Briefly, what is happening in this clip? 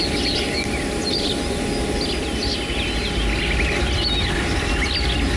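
Birds chirping over a faint low rumble.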